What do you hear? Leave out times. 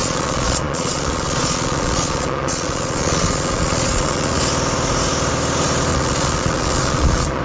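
Compressed-air paint spray gun hissing steadily as it sprays paint onto a bus side panel.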